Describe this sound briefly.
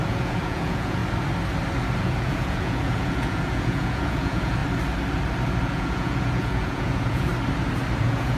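A steady, low mechanical hum that holds even throughout.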